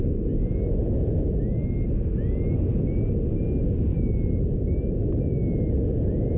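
Wind rushing over the microphone of a paraglider pilot's camera, a steady low rumble, with faint short high chirps repeating about once a second.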